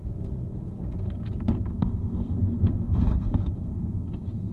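Steady low rumble of road and engine noise inside a moving car's cabin, with a few light clicks and knocks about two seconds in, the sharpest of them the loudest thing heard.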